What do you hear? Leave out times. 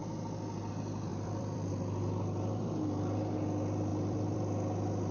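Steady engine running sound.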